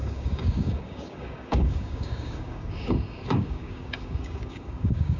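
Car doors being handled on a Skoda Octavia: a solid thud about two seconds in, the loudest sound, then two sharper knocks and a dull knock near the end as a door is worked and opened.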